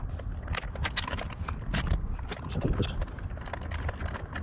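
Scattered light clicks and taps as hands fit plastic and metal parts, such as the fuel filter and its connectors, back onto an outboard engine's powerhead, with a faint low hum underneath.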